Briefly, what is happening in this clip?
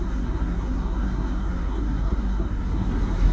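Caterpillar 980G wheel loader's diesel engine running as the loader drives.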